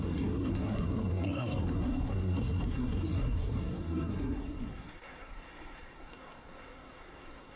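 Taxi cabin noise while driving: a steady low engine and road rumble that cuts off about five seconds in, giving way to much quieter open-air street ambience.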